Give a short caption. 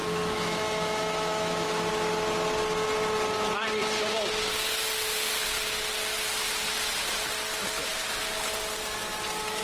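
Concrete mixer truck running with its engine held at a steady raised speed, its pitch stepping up and down a few times.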